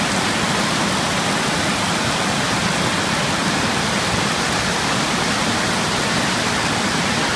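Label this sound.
rain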